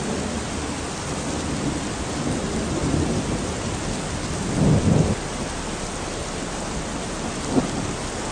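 Steady rain falling on foliage, with low rumbles of distant thunder, the strongest about four and a half seconds in and another building near the end.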